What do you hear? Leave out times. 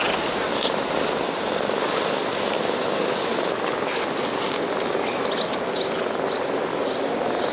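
Domestic cat purring steadily.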